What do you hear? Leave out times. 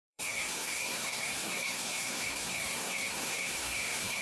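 Heavy rain falling steadily.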